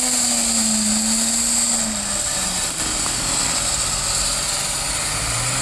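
Off-road 4x4's engine revving hard as the vehicle struggles stuck in deep mud. The revs fall away about two seconds in, and the engine runs on lower and quieter.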